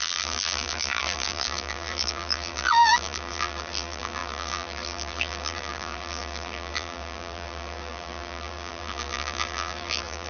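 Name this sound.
fork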